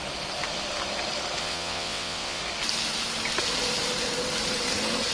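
Steady rushing of a stream, with a faint steady hum coming in about halfway and a few light ticks.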